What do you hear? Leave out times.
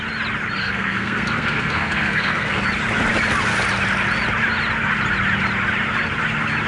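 A large flock of broiler chickens clucking and peeping all at once in a dense, continuous chorus, over a steady low hum.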